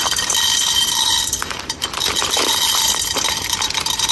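Dried popcorn kernels poured from a plastic bag into an empty metal frying pan, a dense rattle of many small clicks as the kernels hit the pan and bounce.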